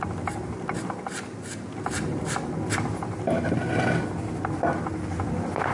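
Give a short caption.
Light handling noises: a sheet of paper rubbing and rustling.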